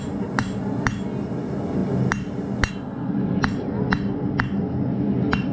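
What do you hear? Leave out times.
Hand hammer striking hot steel tines on an anvil.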